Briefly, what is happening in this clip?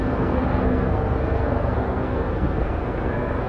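Boeing 777 jet engines running: a loud, steady roar with held tones.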